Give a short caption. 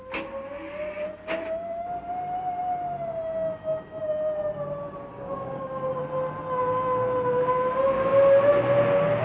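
A police siren wailing, its pitch slowly rising and falling.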